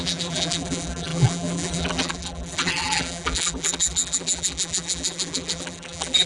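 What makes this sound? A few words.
ratchet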